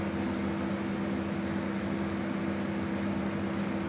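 Steady electric hum of a running motor, two even tones that hold unchanged, with a light hiss over them.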